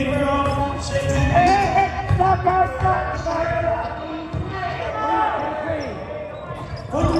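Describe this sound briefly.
Pickup basketball game on a hardwood gym floor: the ball bouncing, sneakers squeaking and players calling out to each other in the gym's echo.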